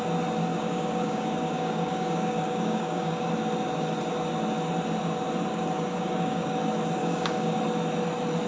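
Steady hum and whirring hiss of running lab equipment, with two steady tones held over the noise; a faint tick near the end.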